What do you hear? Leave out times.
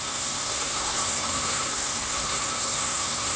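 Dijet QM MAX G2 high-feed face mill with double-sided inserts cutting 1.2379 tool steel by helical interpolation on a vertical machining centre. It makes a steady, high, rushing cutting noise over a low hum, with no change in level.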